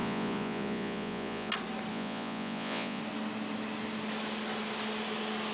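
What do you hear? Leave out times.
Fans and pump of a water-cooled desktop computer running with a steady hum and a strong low drone, with occasional small clicks and a few low knocks later on.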